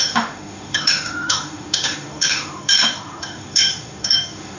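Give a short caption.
Chopsticks and a spoon clicking and clinking against dishes and bowls at a meal.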